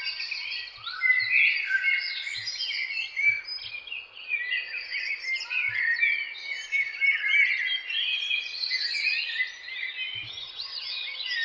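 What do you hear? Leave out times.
A dense chorus of small birds chirping and twittering without a break, many calls overlapping.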